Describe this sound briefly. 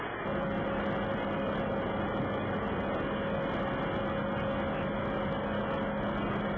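Broce Broom RJ350 sweeper running at a steady working speed.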